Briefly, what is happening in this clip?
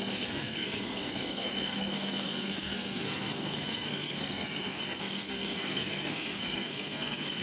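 E7 series Shinkansen train at the platform: a steady high-pitched electrical whine with a low hum underneath.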